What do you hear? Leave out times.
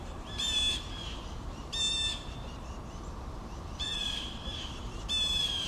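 Blue jays giving harsh, repeated jeer calls in clusters, mobbing a predator the uploader takes for an owl or hawk hidden in the woods.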